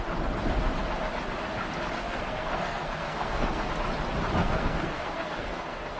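Steady, rain-like rushing hiss of water spraying and splashing at the canal aqueduct, easing off slightly near the end.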